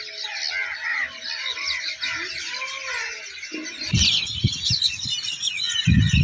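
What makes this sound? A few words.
birds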